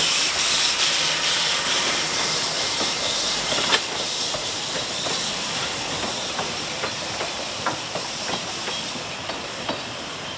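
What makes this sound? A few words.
steam locomotive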